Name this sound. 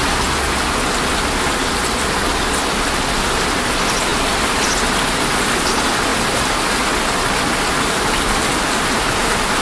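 rain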